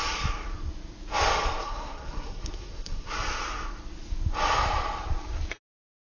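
A man breathing deeply and slowly, four long breath sounds about a second and a half apart over a faint steady hum: the deep breaths taken during liver palpation, which bring the liver edge down to the examining fingers. The sound cuts off suddenly about five and a half seconds in.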